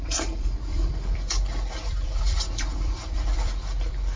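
Close-miked mouth sounds of eating boiled crawfish: a few sharp wet smacks and clicks while chewing. The two loudest come about a third of a second in and about one and a half seconds in, with fainter ones after.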